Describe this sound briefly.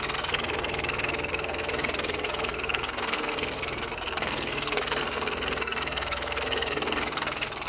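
Scroll saw running steadily, its fine blade cutting curved jigsaw-puzzle pieces out of a thin wooden panel.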